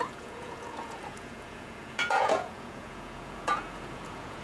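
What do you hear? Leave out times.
Stainless-steel pots clanking and clinking as broth is poured into ramen bowls: a few short metallic knocks.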